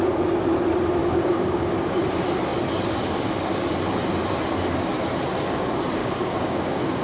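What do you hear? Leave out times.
MTR M-Train electric multiple unit running between stations, heard from inside the passenger car: a steady rumble of wheels and running gear.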